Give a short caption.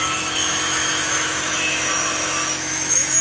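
Compressed-air paint spray gun hissing steadily as it sprays paint onto a truck chassis, with a thin high whistle running through the hiss.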